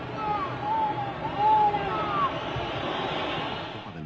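Stadium crowd noise from a football match broadcast, with a faint voice shouting "¡La hora! ¡La hora!" in the first half, calling for the final whistle.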